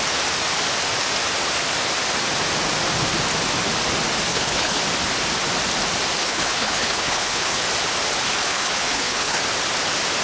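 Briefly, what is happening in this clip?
Steady heavy rain falling on the surface of a river, an even hiss that keeps up without a break.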